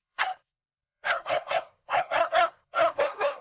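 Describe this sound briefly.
Ringtone made of a dog's barks and yips, coming in quick runs separated by short breaks.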